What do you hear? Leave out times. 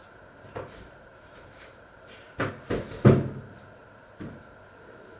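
Kitchen clatter: scattered knocks and clunks of things being handled.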